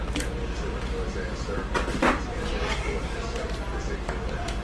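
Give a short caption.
Trading cards and foil packs being handled on a table.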